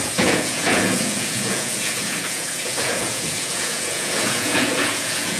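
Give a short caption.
Kitchen tap running onto a large metal tray while it is rinsed in the sink, with a few knocks and clanks of the tray against the sink.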